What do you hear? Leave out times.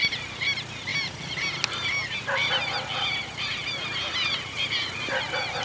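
A flock of birds honking.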